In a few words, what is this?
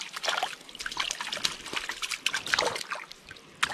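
water splashing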